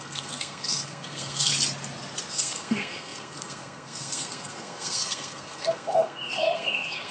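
Intermittent soft rustling and scraping from hands working potting soil and plants in a planter, with a few faint bird chirps about five and a half to six and a half seconds in.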